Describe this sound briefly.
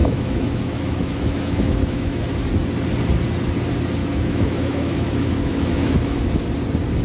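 Motorboat engine running steadily at cruising speed, a constant hum with the boat underway, and wind buffeting the microphone.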